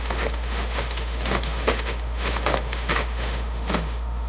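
Bubble wrap being pulled and crumpled by hand, irregular crinkling and crackling, over a steady low hum.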